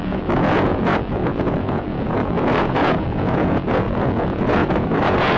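Loud wind rushing and buffeting over the microphone of a camera riding on a radio-controlled model airplane in flight. It comes in repeated gusts.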